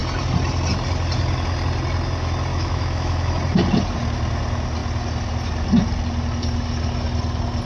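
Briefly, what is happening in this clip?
Diesel engines of a backhoe loader and tractors running steadily, with a few sharp knocks.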